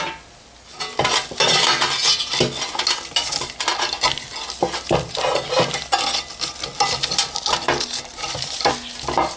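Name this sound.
wire brush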